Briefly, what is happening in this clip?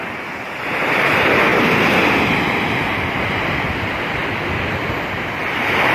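Sea surf breaking on a sandy beach: three waves rise and wash in.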